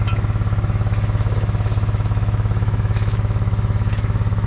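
A small engine running steadily at a constant speed with a rapid, even putter. A few light clinks of metal cookware sound over it.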